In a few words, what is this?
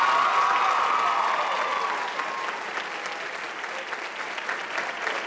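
applause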